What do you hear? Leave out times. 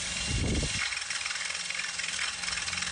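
Power drill driving a step drill (cone cutter) through a plate held in a vice.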